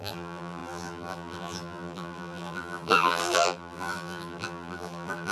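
Metal chopsticks and a spoon clicking against a small stainless steel bowl over a steady hum, with one short cough about two and a half seconds in.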